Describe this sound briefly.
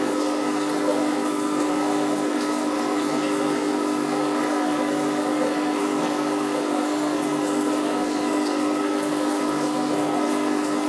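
Aquarium filter and pump running.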